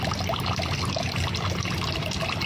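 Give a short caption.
A thin stream of water from a bamboo spout (kakei) trickling into a stone basin, a steady splashing trickle.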